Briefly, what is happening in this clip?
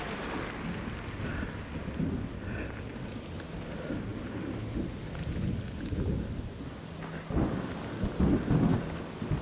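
Steady heavy rain in a thunderstorm.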